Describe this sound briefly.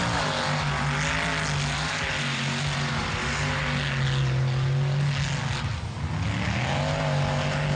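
Lifted mud-bog truck's engine running at steady revs.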